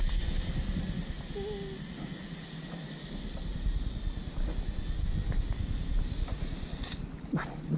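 Small toy quadcopter's motors and propellers giving a thin high whine that wavers in pitch as it is flown against the wind, cutting off about seven seconds in as the drone comes down and the throttle is cut. Wind rumbles on the microphone throughout.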